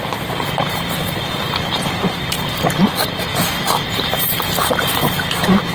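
Central Asian shepherd puppies nursing from their mother: faint, scattered suckling smacks with small grunts and squeaks.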